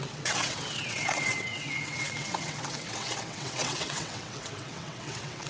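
Outdoor forest ambience: scattered short rustles and crackles, as of dry leaf litter being stirred, with a thin high call about a second in that slides down and then holds steady for about a second and a half.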